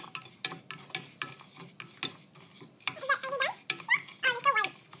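A wooden spatula stirs and scrapes whole urad dal grains around a dry stainless steel pressure-cooker pan, with repeated sharp clicks and rattles of the spoon and grains against the metal. The grains are being dry-roasted until light brown.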